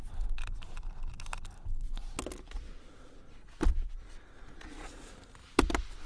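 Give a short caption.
Small screwdriver working the captured screws on a Framework Laptop 13's aluminium bottom cover, with scattered light clicks and scrapes.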